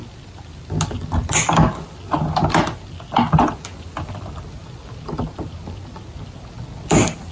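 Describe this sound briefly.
Side cutters snipping plastic cable ties on the wiring, with light clicks and rustles of the tool and wires being handled; a few sharp snaps.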